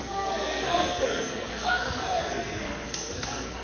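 Indistinct voices of spectators and coaches calling out over one another, echoing in a large gym hall, with one sharp click about three seconds in.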